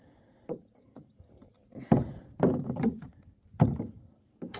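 Irregular knocks and scuffs against a plastic fishing kayak's hull and gear while a hooked pike is fought up from the weeds beside it. There are about half a dozen, the loudest two a little after two seconds and just before four seconds.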